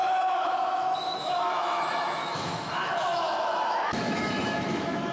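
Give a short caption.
Volleyball match sound in a sports hall: the ball being struck and bounced, with players and spectators shouting and calling.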